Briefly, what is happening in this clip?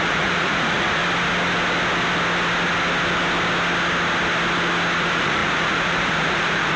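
Ultralight aircraft engine throttled up.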